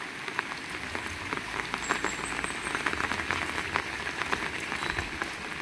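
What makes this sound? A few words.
rain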